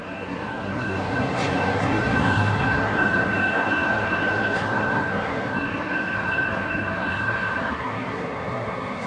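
Distant rumble of an approaching freight train's diesel locomotives, fading up at the start and then steady. A steady high ringing tone runs over it and cuts off about seven and a half seconds in.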